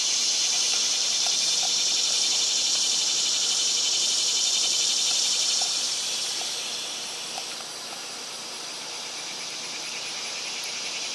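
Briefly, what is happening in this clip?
High-pitched insect chorus, steady and pulsing, that swells and fades.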